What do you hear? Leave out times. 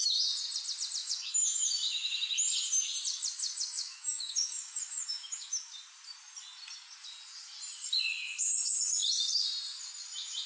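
Songbirds singing in a string of separate phrases of high, fast trills and warbles.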